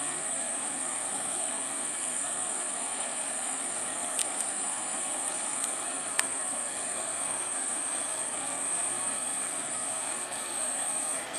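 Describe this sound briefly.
A KRT 6000 series diesel railcar's engine running steadily at the platform.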